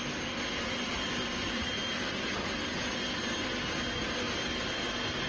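Steady whirring machine noise with a faint even hum, like an appliance motor moving air, and a single faint click about two and a half seconds in.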